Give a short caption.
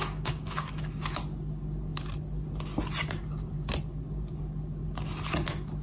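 A deck of tarot cards being shuffled by hand: a series of short, separate snaps and rustles of card on card, with brief quiet gaps between them.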